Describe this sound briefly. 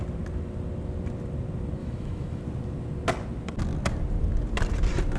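Skateboard rolling on a concrete sidewalk: a steady rumble from the wheels, broken by many sharp, irregular clacks of the board and wheels against the pavement.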